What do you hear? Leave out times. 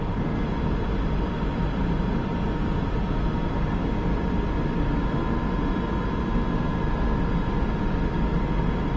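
London Underground Piccadilly line train (1973 stock) standing at a platform, its onboard equipment running with a steady low hum and a thin constant whine.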